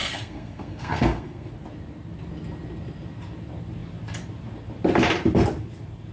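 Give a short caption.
Tools and metal window-frame parts being picked up, set down and knocked against a workbench.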